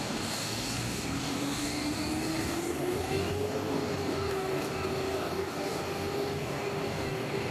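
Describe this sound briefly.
Federal Q2B mechanical siren on a 2005 Seagrave fire engine, winding up and coasting down in repeated wails as the truck pulls away.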